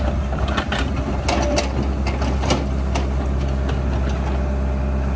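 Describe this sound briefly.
Caterpillar excavator's diesel engine running steadily under hydraulic load, with scattered sharp metal clanks and knocks from the loose steel track and undercarriage as the machine is worked to refit the thrown track.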